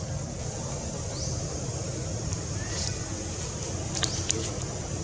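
Outdoor tree-canopy ambience: a steady high insect drone over a low rumble, with a few short rising bird chirps and a couple of faint ticks.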